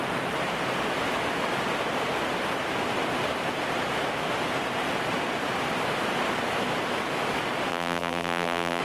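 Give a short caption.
Heavy rain pouring down steadily, a dense, even hiss that keeps the same level throughout.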